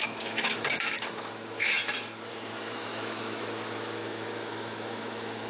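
Metal clinking and clattering as a radiator core and tools are handled on a workbench, a handful of sharp knocks in the first couple of seconds, the loudest about two seconds in. A steady machine hum runs underneath.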